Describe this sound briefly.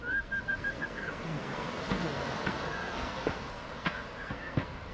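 Blackfish (pilot whale) blubber frying and bubbling in a steel drum pot of fat over a wood fire, with a wooden paddle knocking against the pot now and then. Short high whistled notes come and go over it.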